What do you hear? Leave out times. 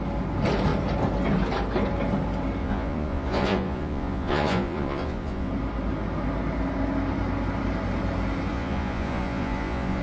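Komatsu hydraulic excavator's diesel engine running steadily under working load.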